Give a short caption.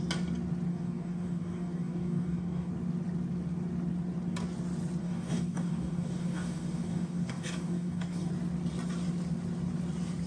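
A steady, loud low mechanical hum in a kitchen, with a few short clicks and taps of a metal ladle and spice packet at the pot.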